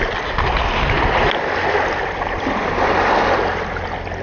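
Small waves lapping at a rocky shoreline, with wind on the microphone and a few light clicks.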